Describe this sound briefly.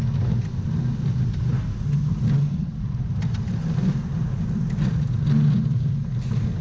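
Mack Wild Mouse coaster car running along its steel track.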